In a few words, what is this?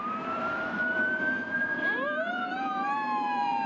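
fire truck siren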